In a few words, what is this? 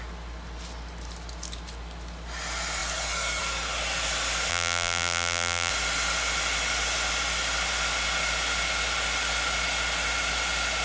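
heat gun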